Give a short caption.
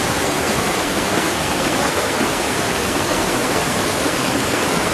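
Steady, even rushing hiss.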